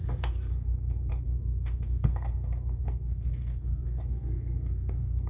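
Scattered small metal clicks and scrapes as pliers and a small tool work the tabs on a 1977 Corvette clock housing, over a steady low hum.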